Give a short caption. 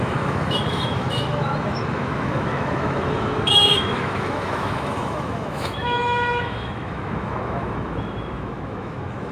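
Street traffic noise with vehicle horns honking.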